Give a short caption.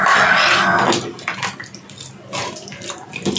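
Soaked rice being tipped into boiling water in a steel pot and mixed in.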